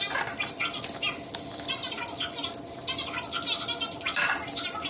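Plastic soap-dispenser pump being fitted onto and handled with a glass bottle: small clicks and rubbing, with a sharp knock at the start and a louder one about four seconds in, over a faint steady hum.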